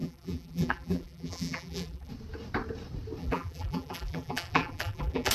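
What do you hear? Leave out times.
Irregular light clicks, taps and rubbing from nightstand parts being handled and adjusted during assembly.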